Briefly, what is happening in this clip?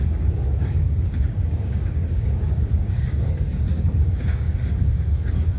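A train rolling by with a steady low rumble of wheels and cars.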